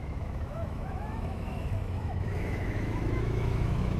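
Low, steady rumble of an idling motor vehicle engine, growing a little louder near the end, with faint voices in the background.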